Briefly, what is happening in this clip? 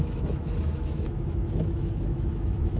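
Steady low rumble of road and tyre noise inside the cabin of a Ford Mustang convertible driving at highway speed on a wet, slushy road.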